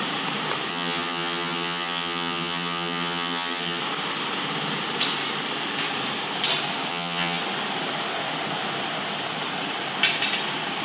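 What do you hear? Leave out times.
Steady background hiss with scattered sharp clicks and clinks.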